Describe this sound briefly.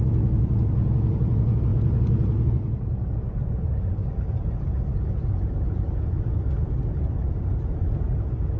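Steady in-cab rumble of a Kenworth T680 semi-truck's diesel engine and road noise while driving at speed.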